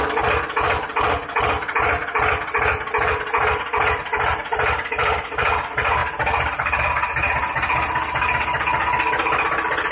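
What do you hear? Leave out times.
Small motor and gear drive of a homemade miniature toy tractor running.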